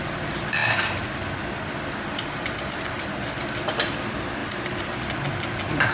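An orange pignose cat licking a lickable treat from a squeeze tube: a run of small wet tongue clicks and smacks, thickest in the middle few seconds, with a short scratchy noise about a second in.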